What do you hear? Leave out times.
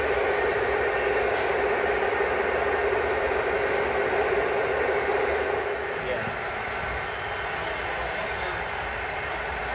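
Model coal train's hopper cars rolling steadily along the track, a continuous rumble with a constant hum, over background voices.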